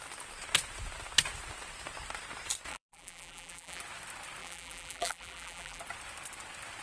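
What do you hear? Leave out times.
Wood campfire crackling, with sharp irregular pops over a steady hiss.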